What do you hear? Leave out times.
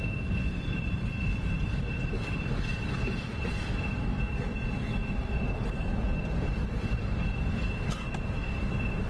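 Double-stack container freight train rolling steadily past a grade crossing, heard from inside a car: a continuous low rumble of wheels on rail with a steady high-pitched tone over it.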